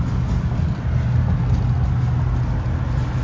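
Steady road noise inside a Chevrolet Silverado pickup's cab at highway speed: a continuous low drone of engine and tyres with a constant low hum.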